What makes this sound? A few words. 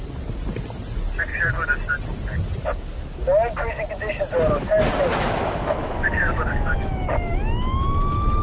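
siren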